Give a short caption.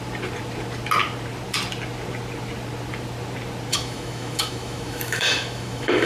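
Scattered sharp clicks and clinks of mussel shells and a fork knocking against each other and a glass baking dish as cooked mussels are picked out and eaten, about half a dozen in all.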